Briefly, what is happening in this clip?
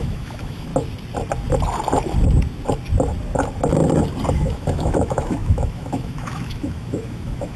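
Irregular light knocks and bumps on a Kaku Wahoo sit-on-top kayak as the angler shifts his weight, sits down and handles his fishing rod.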